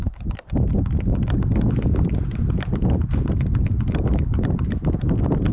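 A metal spoon stirring coffee in a small drinking glass, clinking rapidly against the glass several times a second, over a loud low rumble.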